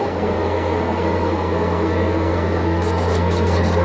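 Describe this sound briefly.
Steady airy whir of a small airbrush spray booth's ventilation fan.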